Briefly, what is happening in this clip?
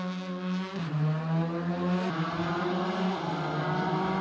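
Skoda Fabia R5 rally car's engine at full throttle, its pitch climbing steeply through each gear and dropping back at every shift. The car is heard over several passes, each growing louder as it approaches and fading as it goes by.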